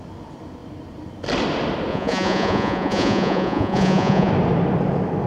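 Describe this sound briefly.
Ceremonial marching steps of an honour guard.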